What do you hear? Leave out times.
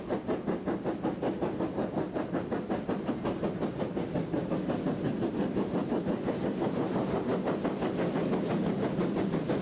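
Two steam locomotives double-heading a train and working hard: a rapid, overlapping run of exhaust beats from both chimneys, with the clatter of the train, growing louder as it comes closer.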